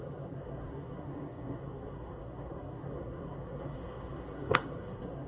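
Steady low hum of a running appliance or fan, with one sharp click about four and a half seconds in and a fainter one just after.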